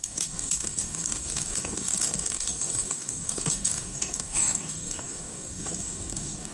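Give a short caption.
Wood campfire crackling with scattered sharp pops, over a steady high-pitched whine, as singed fur is rubbed and scraped off a small animal held by the flames.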